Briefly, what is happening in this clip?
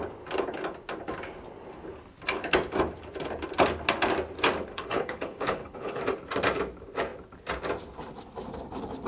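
Hand screwdriver driving screws into a tumble dryer's sheet-metal back panel: a run of irregular clicks, taps and metal scrapes as the screws are turned and the tool shifts from hole to hole.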